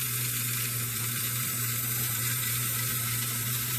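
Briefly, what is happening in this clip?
REMCO Mighty Mike toy jeep's battery-powered motor and gears running steadily, switched on and driving.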